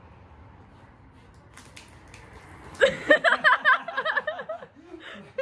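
A mouthful of water spat and sprayed out of a man's mouth, a short spluttering splash about one and a half seconds in, followed by people laughing.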